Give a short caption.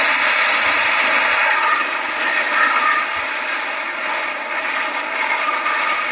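Small firework fountain burning with a steady hissing spray of sparks.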